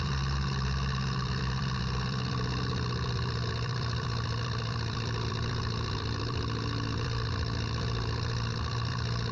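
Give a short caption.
Farm tractor's diesel engine running steadily as the tractor drives along the road.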